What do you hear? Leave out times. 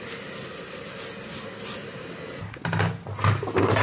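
A steady hiss.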